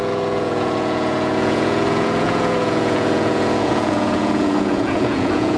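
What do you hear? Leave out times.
Tatra 805 truck's air-cooled V8 engine revving under load as the truck crawls over steep muddy ground, its pitch rising and falling with the throttle.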